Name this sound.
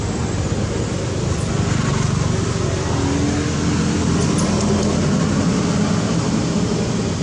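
traffic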